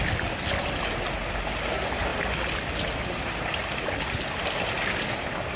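Steady wash of water noise with faint splashes from a swimmer's strokes in an outdoor pool.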